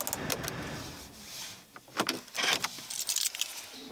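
Keys jangling and a car door being opened, with a series of clicks and one sharp latch click near the end.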